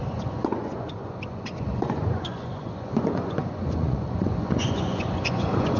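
Tennis rally on a hard court: sharp racket strikes on the ball trading back and forth about every second and a half, with short high-pitched shoe squeaks between them over a low crowd hum.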